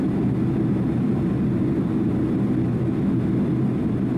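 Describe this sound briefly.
A Boeing 767-300 airliner's jet engines running: a loud, steady drone that holds the same pitch and level throughout.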